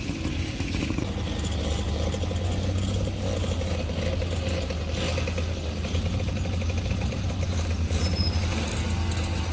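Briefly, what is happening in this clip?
Vintage cars and motorcycles driving slowly past in a line, engines running at low speed.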